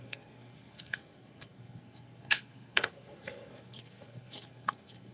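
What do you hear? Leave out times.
Paper being handled at close range: irregular small crackles and taps as the folded, taped paper model is pressed and turned in the hands.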